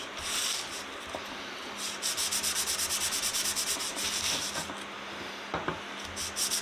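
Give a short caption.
A small brass plate being rubbed by hand on a sheet of sandpaper laid flat on a workbench.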